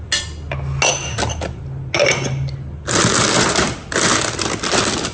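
A few sharp metallic clinks of a steel spoon and steel bowl, then from about halfway a dense crackling rustle in clumps.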